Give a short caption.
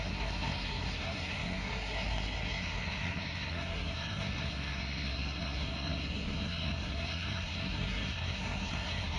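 Carbureted multi-cylinder motorcycle engine idling steadily while its carburetors are being synchronized, with an airflow meter held over the open carburetor intakes.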